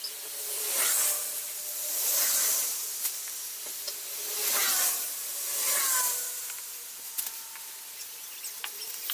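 Slow breathing close to the microphone: four long, soft hissing breaths, each swelling and fading over about a second. Near the end come a few light clicks as the sealant tube and its cap are handled.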